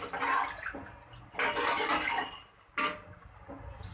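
Spoon stirring chana dal through water in an aluminium pressure cooker pot: a few sloshing swirls, with one short sharp tap about three seconds in.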